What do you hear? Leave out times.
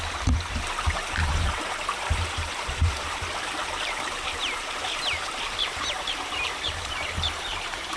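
A small, shallow stream trickles among boulders.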